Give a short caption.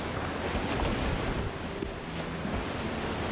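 Rushing whitewater of a river rapid churning and splashing over the bow of a whitewater kayak as it punches through the waves, with wind buffeting the microphone.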